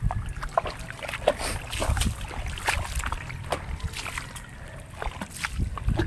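Footsteps squelching through soft mudflat mud, with many small irregular clicks and pops over a low rumble.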